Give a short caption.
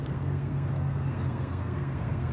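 Steady street traffic noise, with car engines running in a continuous low hum.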